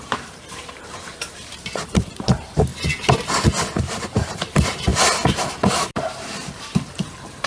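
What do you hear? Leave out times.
Hands patting and pressing a soft walnut dough flat into a metal baking pan.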